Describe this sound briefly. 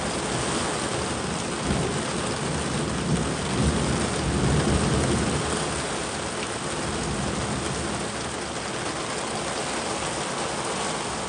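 Heavy rain pouring steadily.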